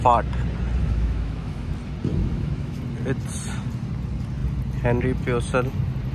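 Road traffic: a steady low engine rumble from a vehicle running close by, heaviest in the first couple of seconds. A man's voice comes in briefly at the start and again near the end.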